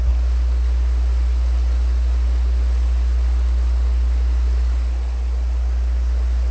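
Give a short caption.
Steady low rumble with an even hiss.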